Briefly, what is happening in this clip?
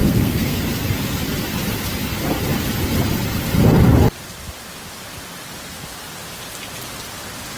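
Heavy torrential rain pouring down as a steady hiss, with low rumbles that swell and fade several times.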